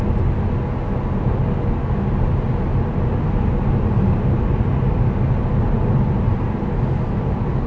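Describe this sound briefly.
Steady cabin noise of a 2008 Saab 9-5 2.3t BioPower cruising at motorway speed, about 85–90 km/h: a low, even rumble of tyres on the road with the engine running under light load, heard from inside the car.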